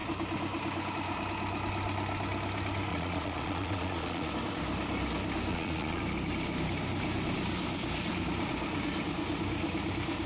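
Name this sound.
motor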